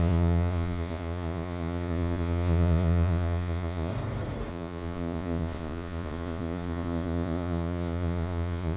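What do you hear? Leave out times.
Mercedes-Benz Citaro O530 city bus running, heard from inside the cabin as a steady low drone.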